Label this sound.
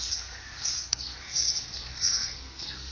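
dog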